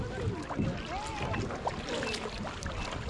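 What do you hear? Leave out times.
Kayak being paddled: the paddle blades dip and splash on alternate sides over a steady low rumble of water and air.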